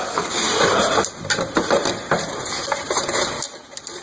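Plastic engine cover of a Cummins 6.7L turbo diesel being handled and lifted loose by gloved hands: an irregular scatter of light clicks and knocks.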